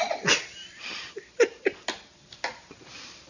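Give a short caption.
Plastic toy kitchen being handled by a small child: irregular light clicks and knocks of plastic parts and toy utensils.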